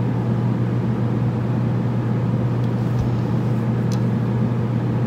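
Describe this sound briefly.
Steady low hum of room noise, with a few faint ticks and scratches of a needle tool tracing lines in a soft clay tile.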